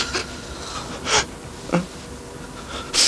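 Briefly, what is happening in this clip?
A person's short breathy sniffs and snorts, about seven of them spaced irregularly.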